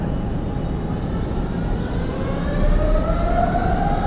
berlin, europaplatz: main station - the city, the country & me: soundwalk through main station
binaural soundwalk through the main station
the city, the country & me: may 12, 2014
Berlin / Germany, Germany, May 2014